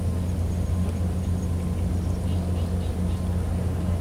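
A steady low mechanical hum with a fainter overtone above it, like an engine or machine running without change.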